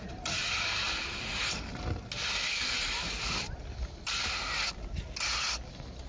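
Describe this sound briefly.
Hand trowel scraping and smoothing wet concrete on a roof surface, in repeated irregular strokes, some long and sweeping and some short and sharp.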